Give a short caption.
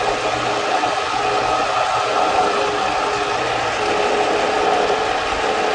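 Small benchtop metal lathe running, its spindle and gearing giving a steady whir while the tool turns a fixture part.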